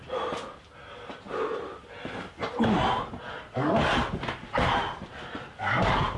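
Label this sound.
punching dummy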